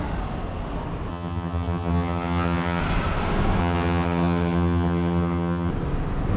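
City street traffic: a steady low rumble of vehicles, with one passing vehicle swelling and fading about halfway through.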